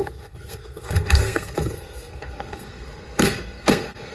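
A door being opened by its round knob, with footsteps, a few dull thumps and then two sharp clicks about half a second apart near the end.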